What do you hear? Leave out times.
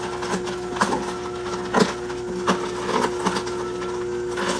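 AMZCHEF two-speed horizontal masticating slow juicer running: a steady motor hum with irregular cracks and crunches as its auger crushes carrots.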